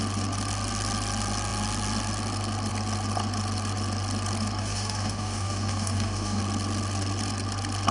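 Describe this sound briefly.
Motorcycle engine running steadily while riding, with road noise.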